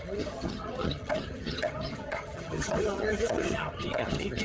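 Heavy meat cleaver chopping a large cobia into chunks on a wooden chopping block, a sharp chop about every half second.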